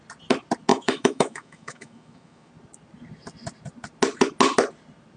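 Glitter slime being squeezed and worked in the hands, making quick runs of short sticky clicks and pops: a burst of about half a dozen in the first second and a half, and another tight cluster a little past four seconds.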